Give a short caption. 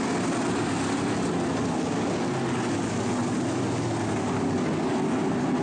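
A field of pro stock dirt-track race cars' engines running at racing speed, a steady loud drone whose pitch keeps rising and falling as cars accelerate down the straights and lift for the turns.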